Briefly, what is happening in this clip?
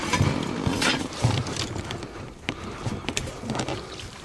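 Oars dipping and splashing in water as a small boat is rowed, in irregular strokes with a few sharp knocks.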